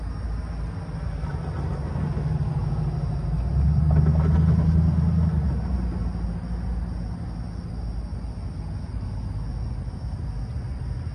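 Engine of a passing vehicle running with a low hum, swelling to its loudest about three and a half to five and a half seconds in and then fading.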